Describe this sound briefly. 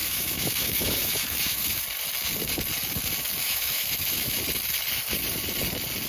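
Stick-welding arc crackling and hissing as an old 6013 rod burns at about 90 amps on DCEN into quarter-inch mild steel plate, fed by a tiny handheld stick welder.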